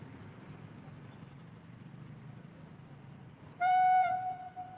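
WAG-9 electric locomotive's horn sounding one loud blast almost four seconds in, strong for about half a second and then trailing off, over a steady low rumble.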